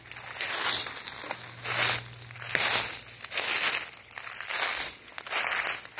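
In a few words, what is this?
footsteps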